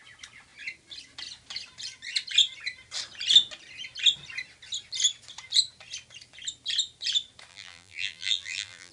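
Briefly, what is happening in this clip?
Budgerigars chirping and warbling as a courting pair.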